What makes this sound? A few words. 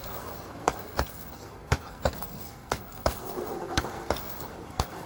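punching bag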